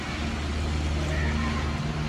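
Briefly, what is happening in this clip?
Water spraying from a garden hose onto plants and soil, with a steady low mechanical hum underneath.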